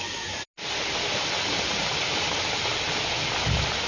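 Macaroni boiling hard in a pan of water: a steady, faint bubbling hiss that starts after a brief dropout under a second in, with one soft low thump near the end.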